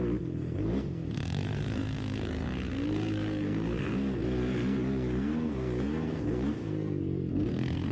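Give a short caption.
Sport ATV's single-cylinder engine under way on a trail, its pitch rising and falling continually as the throttle is opened and closed, with a few short lifts off the throttle.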